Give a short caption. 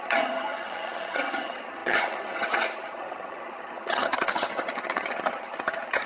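Aggressive inline skates rolling over stone paving and concrete steps. Frequent sharp clacks and scrapes come as the skate frames hit and slide on a metal stair handrail and the steps during repeated trick attempts.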